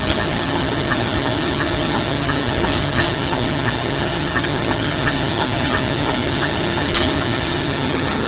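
Coach's diesel engine running low inside the cabin as the bus pulls slowly into its bay, with a light regular ticking about three times a second that stops near the end, followed by one sharper click.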